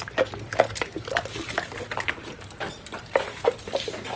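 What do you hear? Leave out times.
A Dogo Argentino chewing a wood-fire-cooked bone, cracking and crunching it in short irregular bites.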